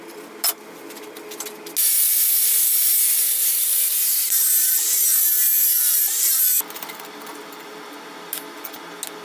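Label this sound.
grinder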